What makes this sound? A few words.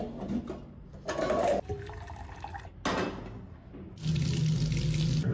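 pouring water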